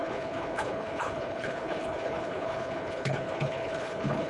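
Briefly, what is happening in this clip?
Plastic washbasin drain-trap pieces knocking against a plastic basin as they are handled.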